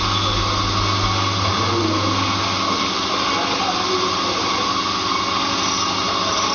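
A steady machine hum with a constant whine, over which milk is poured from a bucket into a steel measuring jug and the jug is emptied into a milk can.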